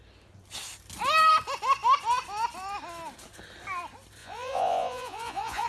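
A baby girl giggling in a fit of quick, high-pitched laughs, starting about a second in, with a short pause before a second run near the end.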